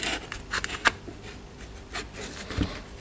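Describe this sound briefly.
Handling noise of plastic drill parts: scattered light clicks, scrapes and rattles as a new gear assembly is fitted onto the motor of a Makita DDF483 brushless drill.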